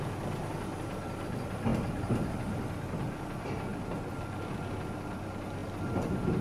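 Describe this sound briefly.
Mini excavator's diesel engine running steadily with a thin steady whine as the machine is driven out of a steel shipping container.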